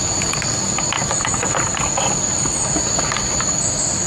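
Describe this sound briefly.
Steady high-pitched drone of forest insects.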